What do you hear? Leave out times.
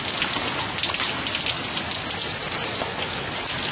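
Heavy rain pouring down steadily, with scattered sharp ticks of drops striking nearby.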